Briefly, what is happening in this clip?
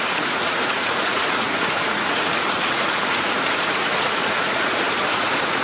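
Heavy rain falling steadily on broad leaves and wet ground: a dense, even hiss of drops that doesn't let up.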